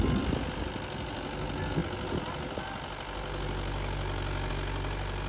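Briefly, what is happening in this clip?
Diesel farm tractor engine running steadily under load, pulling a plough set to full depth.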